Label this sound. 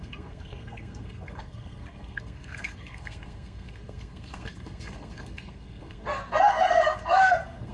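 rooster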